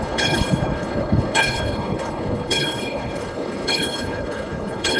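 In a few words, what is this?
crossing bell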